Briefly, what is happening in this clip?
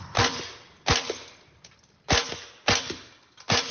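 Nine suppressed shots from a .300 Blackout AR-15 fitted with a Silencerco Hybrid 46M suppressor, firing subsonic 220-grain loads, so there is no bullet crack. The shots come one after another at a quick, slightly uneven pace, each with a short ringing tail.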